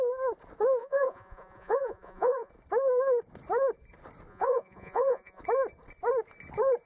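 Spanish hound (sabueso español) giving tongue on a wild boar trail: a quick series of about fifteen high, yelping bays, each rising and falling in pitch, some run together in pairs and triplets, the sign that the hound is working a fresh scent.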